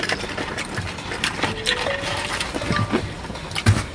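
Eating and food-handling noises: scattered small clicks and rustles of fingers picking at fried chicken and chips in a cardboard bucket, with one sharp knock just before the end, the loudest sound.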